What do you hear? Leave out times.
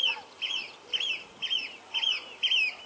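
Eurasian oystercatcher piping.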